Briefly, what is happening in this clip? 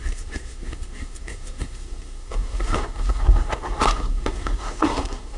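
Foil trading-card packs crinkling and rustling as they are lifted out of an opened cardboard hobby box and stacked, with scattered light taps.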